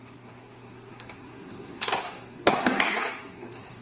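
A few sharp clicks about two seconds in, then a loud hard knock with a short clattering, ringing rattle as a hand tool or metal part is handled and set down. A low steady hum runs underneath.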